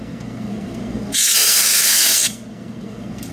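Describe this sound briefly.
Two bursts of air hissing from an air duster, blowing dust and debris out of an opened Logitech MX Anywhere 3 mouse.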